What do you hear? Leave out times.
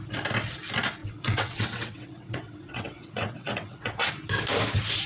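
Scissors cutting through folded fabric in a run of short snipping strokes, with the cloth rustling against the table.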